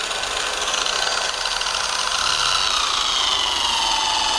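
J.LD J3310 variable-speed electric car polisher running at speed 2 with its foam pad on the paint; the motor's whine drops in pitch about two seconds in and then holds steady. At speed 2 the torque is starting to be stable.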